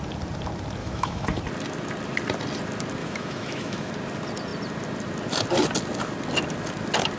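Scattered clicks and rustles of hands working a mud crab free from a nylon gill net, over steady background noise; a cluster of louder clicks comes about five and a half seconds in and another near the end.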